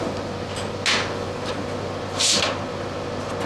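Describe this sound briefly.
35 mm film projector mechanism: a few separate clunks.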